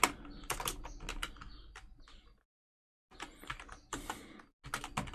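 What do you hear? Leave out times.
Typing on a computer keyboard.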